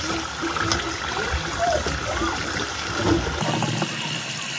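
Samosas deep-frying in hot oil in a saucepan, the oil sizzling and bubbling steadily around them.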